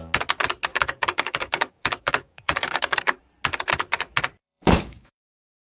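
Quick clicks in short irregular runs, like typing on a keyboard, followed about four and a half seconds in by one loud thunk.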